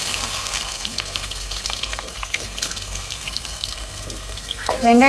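Chopped onions sizzling in hot oil and popped mustard seeds in an aluminium kadai: a steady frying hiss with many small pops, setting in as the onions go into the oil.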